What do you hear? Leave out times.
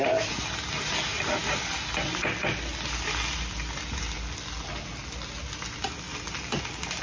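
Two eggs sizzling in olive oil in a small non-stick skillet.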